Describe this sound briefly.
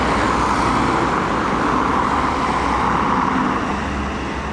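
Double-decker buses' diesel engines running as they pull away and drive past.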